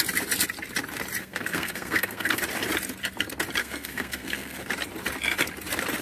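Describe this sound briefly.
Homemade tracked robot's electric drive motors whirring as its cleated tracks clatter over wooden beams, with a rapid run of clicks and several sharper knocks as it climbs.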